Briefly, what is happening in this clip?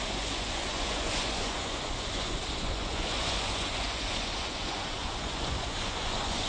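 Sea water rushing and splashing along the hull of the Regal Lady pleasure boat under way, with wind buffeting the microphone and a steady low drone beneath.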